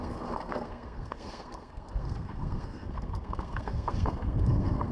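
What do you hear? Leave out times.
Mountain bike descending a dirt singletrack at speed.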